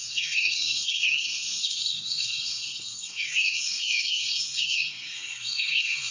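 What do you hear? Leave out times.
Many birds chirping and singing at once, a dense, unbroken stream of short, high notes overlapping one another.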